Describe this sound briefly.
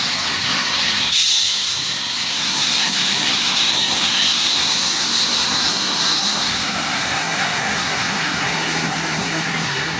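Chiltern Railways diesel multiple unit running past close by.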